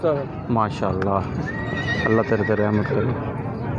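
A horse whinnying, with men's voices around it.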